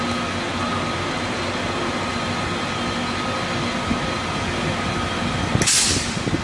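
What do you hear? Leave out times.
Amtrak Surfliner passenger train led by a non-powered cab car rolling slowly out of the station, a steady rumble with a constant hum.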